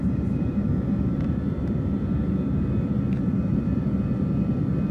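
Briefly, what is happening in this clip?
Steady cabin noise of a jet airliner climbing after take-off: a deep, even drone of engines and airflow heard from inside the cabin, with a few faint steady whining tones above it.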